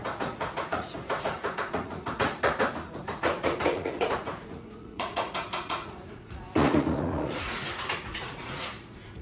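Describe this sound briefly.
Kitchen handling sounds as flour is measured out: a bag of flour rustling and a measuring cup scraping and clinking against a steel mixing bowl, with many small clicks and taps. Late on there is one sharp knock, the loudest sound, and there are a few murmured voice sounds.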